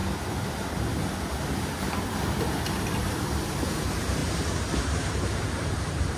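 Steady rushing background noise with a choppy low rumble underneath, even throughout, with no distinct events standing out.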